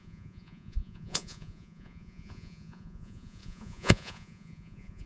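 Golf iron striking a ball off turf: one sharp crack about three and a half seconds in, the loudest sound here. Two fainter sharp clicks come earlier, one at the very start and one about a second in.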